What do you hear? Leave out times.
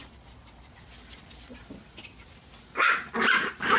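A Coton de Tulear barking.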